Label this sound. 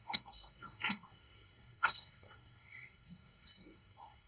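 animal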